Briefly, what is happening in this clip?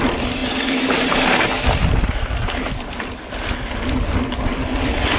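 Wind buffeting the microphone of a camera on a moving mountain bike, over the rush of tyres rolling on a dirt trail, with a steady hum under it and a couple of sharp rattles from the bike over bumps.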